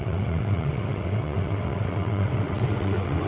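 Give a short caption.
Goods train hauled by two electric locomotives passing close by.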